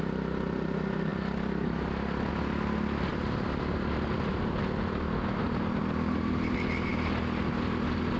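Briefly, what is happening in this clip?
Racing kart engine running hard under load, its pitch rising and falling repeatedly as the revs build and drop back.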